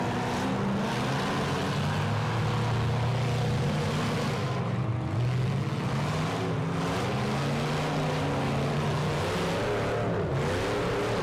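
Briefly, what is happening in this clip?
Demolition-derby pickup truck engines revving hard, their pitch climbing and falling over and over as the trucks push and ram one another.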